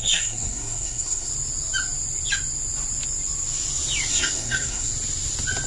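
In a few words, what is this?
bird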